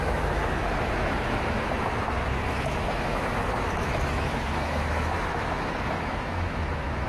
Soundscapes > Urban
A busy road at dusk. Some crickets and birds can be heard. The road is bumpy so you can hear the cars bumping up and down softly in the distance.
road, thump, street, traffic, cricket, cars, field-recording